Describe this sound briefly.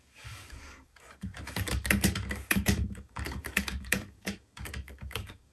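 Fast typing on a Logitech MX Keys low-profile scissor-switch keyboard: soft, dull key taps.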